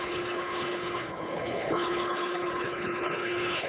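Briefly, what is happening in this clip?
Model steam locomotive's sound-system whistle giving two long steady blasts.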